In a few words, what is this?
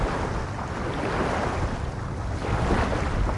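waves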